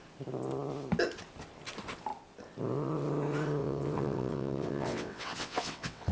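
Bengal cat growling low in warning at a dog pushing its nose up to it: a short growl about half a second in, then a longer one lasting two to three seconds from about two and a half seconds in.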